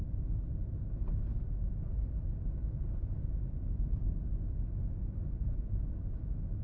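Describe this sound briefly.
Steady low rumble inside the cabin of a Boeing 737-700 taxiing on the ground: its CFM56-7B engines at taxi power and the wheels rolling over the taxiway.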